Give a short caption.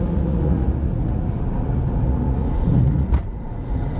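Turbocharged Mazda MX-5 engine heard from inside the open cockpit under hard acceleration. Its note climbs steadily through each gear.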